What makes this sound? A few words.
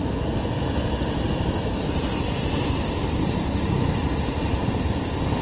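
balloon burner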